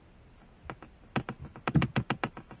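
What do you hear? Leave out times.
Computer keyboard keys being pressed: sharp clicks in quick little groups.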